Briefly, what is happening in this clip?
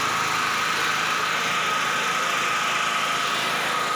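XLNT-3500E portable petrol generator running steadily just after starting.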